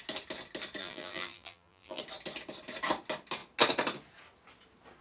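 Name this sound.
wood abrading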